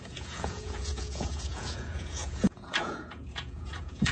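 A socket wrench clinking against the oil-pan drain plug as it is fitted back in: three sharp metallic clicks, the last and loudest a little over four seconds in.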